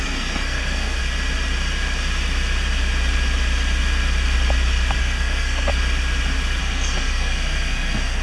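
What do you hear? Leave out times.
Jet ski running across the water, a steady low drone with rushing water and wind.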